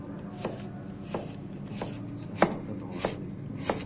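Kitchen knife slicing down through a red onion onto a cutting board. The blade knocks the board at an even pace, seven strokes about two-thirds of a second apart, with one stroke a little past the middle louder than the rest.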